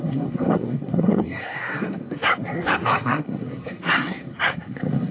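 Small dogs barking and yipping in rough play, a string of short sharp barks with a wavering whine about one and a half seconds in.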